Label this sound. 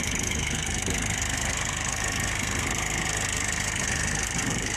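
tractor engine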